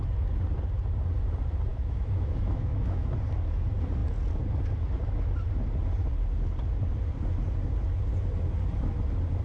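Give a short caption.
Wind buffeting the microphone of a bicycle-mounted camera riding at race speed in a pack of road cyclists: a steady, loud low rumble with no breaks.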